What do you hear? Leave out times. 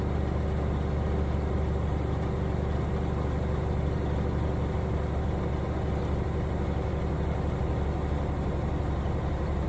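Loaded log truck's diesel engine and road noise heard from inside the cab while driving, a steady low drone.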